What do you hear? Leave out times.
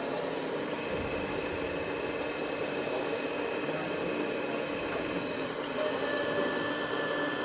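A model hydraulic excavator's pump whines steadily, its pitch shifting slightly as the arm works.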